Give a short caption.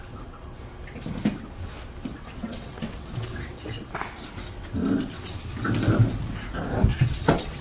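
Two small dogs, a papillon and a miniature pinscher, growling and scuffling as they play.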